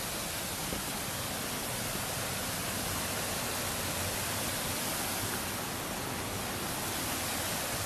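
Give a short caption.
Waterfall and river rapids rushing.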